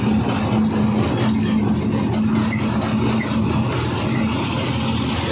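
Ashok Leyland 14-tyre truck's diesel engine running at a steady cruise, heard inside the cab as an even drone over a constant hiss of road and wind noise.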